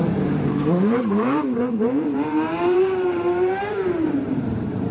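Motorcycle engine revving: a few quick throttle blips about a second in, then the revs climb and hold high for over a second before dropping back near the end.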